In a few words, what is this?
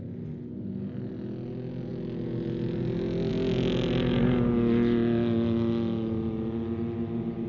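race truck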